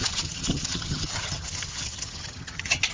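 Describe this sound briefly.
Wood bonfire crackling, with many short sharp snaps and pops over a low rumble.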